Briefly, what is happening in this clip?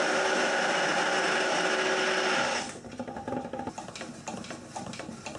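Handheld stick blender motor running steadily in a pot of soap batter, mixing it toward trace.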